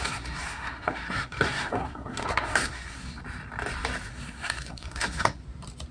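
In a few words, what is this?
paper pages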